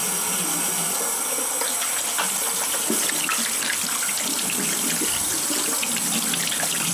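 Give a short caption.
Water tap turned on and running into a sink.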